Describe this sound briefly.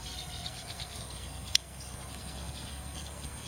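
Buffy hummingbird singing.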